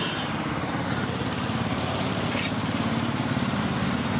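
Small engine running steadily, a low even hum, with one brief clink about two and a half seconds in.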